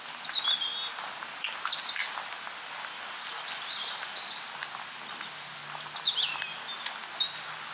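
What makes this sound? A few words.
bird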